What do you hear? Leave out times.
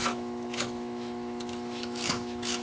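Hand socket ratchet clicking in quick runs as its handle is swung back and forth, backing off a brake caliper mounting nut.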